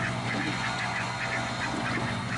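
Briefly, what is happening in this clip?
Ducks, mallards among them, quacking in a rapid, continuous chatter of short calls, begging for food.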